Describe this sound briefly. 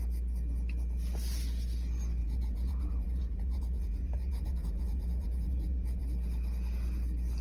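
Coloured pencil scratching over paper in short, repeated shading strokes, under a steady low hum.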